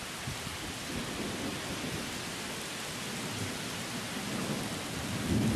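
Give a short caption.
Heavy rain falling steadily in a thunderstorm.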